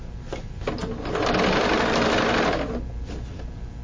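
Sewing machine top stitching the binding on a quilted panel: a burst of fast stitching starts about a second in and runs for about two seconds, with a low hum and a few separate light ticks around it.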